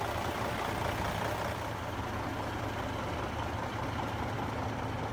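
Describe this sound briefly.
2000 International 9900i semi truck's diesel engine idling steadily with a constant low hum.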